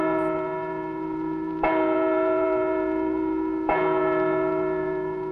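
A large church bell tolling: three strikes about two seconds apart, each left ringing and slowly fading.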